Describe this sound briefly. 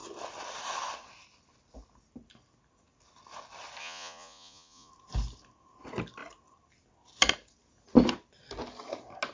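Cutlery knocking and scraping on a plate while someone chews a mouthful of rice. There are several sharp clinks scattered through.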